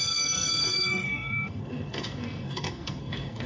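A sharp click, then a single high ringing chime that fades away over about a second and a half.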